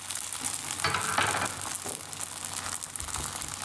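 Oiled layered flatbread dough sizzling steadily on a hot electric crêpe griddle, with two brief louder noises about a second in.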